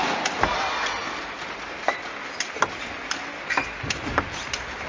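Table tennis rally: the ball clicking sharply off the players' rubber bats and bouncing on the table, about two hits a second.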